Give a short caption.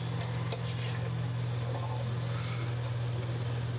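A steady low hum throughout, over faint short scraping strokes and light clicks from a hand reamer being turned in a wooden headstock's tuner hole to deepen it for a tuner ferrule.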